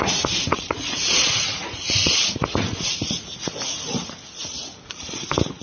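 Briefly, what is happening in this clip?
Handling noise from a handheld phone camera being carried from room to room: irregular rubbing and scuffing, with many scattered sharp clicks and taps.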